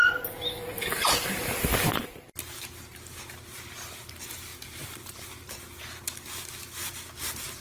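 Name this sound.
baby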